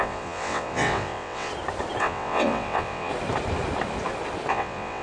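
Scattered light clicks and knocks of an oil filter canister and hands bumping against engine parts as the filter is brought up to its mount, with a sharper knock near the end.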